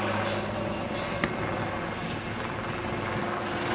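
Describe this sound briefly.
Military helicopter flying a display pass.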